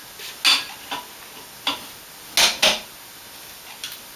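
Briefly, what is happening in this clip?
Glass wine bottles knocking and clinking as they are handled.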